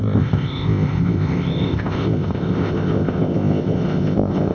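Wind rushing over the microphone of a moving motorbike, mixed with steady engine and road noise. A few faint, short, high rising chirps come in the first two seconds.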